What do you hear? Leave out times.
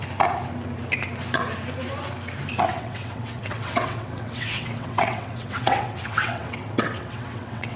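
Pickleball paddles striking a hollow plastic ball in a long rally.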